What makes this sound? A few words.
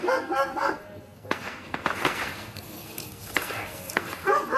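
dog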